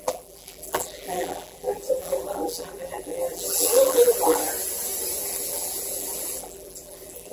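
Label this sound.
pouring liquid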